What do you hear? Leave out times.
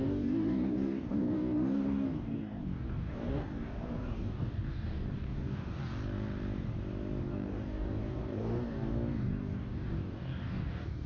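Dirt bike engine on a motocross track, its pitch rising and falling over and over as the rider opens and closes the throttle through the turns and straights.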